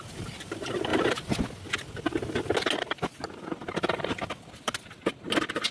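Irregular small clicks, taps and scrapes of a screwdriver and hands working on the kiln's sheet-metal control box.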